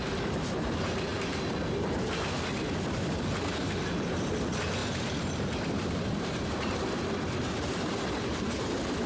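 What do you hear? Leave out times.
Cars of a Canadian National mixed freight train rolling past at close range: a steady, loud rumble with the wheels clattering over the rail joints. A steady squeal from the wheels runs underneath.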